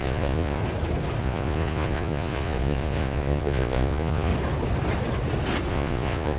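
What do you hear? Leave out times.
Loaded grain hopper cars of a metre-gauge freight train rolling past close by: a steady low rumble, with repeated sharp clicks of the wheels over the rail joints.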